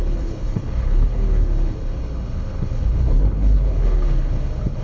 Content warning
Record of the walk and start of the car. On the recording you can hear footsteps on the rocky ground. Opening the car and then putting the key to the ignition and starting the car. Car sound is audible inside the car and may be hard to hear. I made the recording on the zoom H5 Handy recorder. the headphones used are Superlux. I used a SanDisk 32 GB card. Regards :)